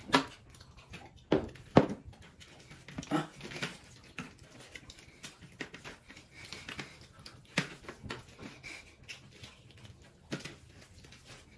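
Two people eating rice and chicken curry with their bare hands: wet chewing and mouth sounds, and fingers squishing rice against steel platters, in scattered short sounds with a few louder smacks.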